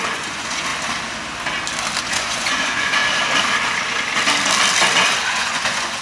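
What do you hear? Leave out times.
Building demolition: debris being crushed and broken, with repeated crunching and cracking.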